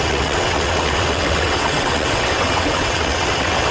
田份, 桃米里Puli Township - Cicadas and Flow sound
Irrigation channels, Cicadas sound, Flow sound
Zoom H2n MS+XY